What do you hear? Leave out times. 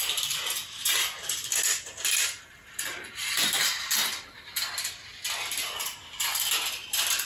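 Marbles rolling and clattering through a GraviTrax marble run: irregular rattling runs broken by sharp clicks.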